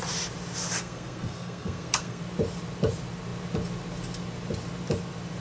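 Dry-erase marker writing on a whiteboard: faint strokes of the tip across the board and light irregular taps as it touches down, over a low steady hum.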